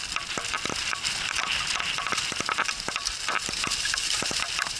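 Continuous crackling rustle of rig wheels and two running dogs' paws over a trail of dry fallen leaves, broken by many sharp snaps of leaves and twigs.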